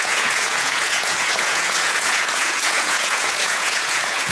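Concert audience applauding steadily, dense clapping with a brief low thump near the end.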